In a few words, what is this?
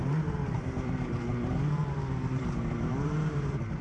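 snowmobile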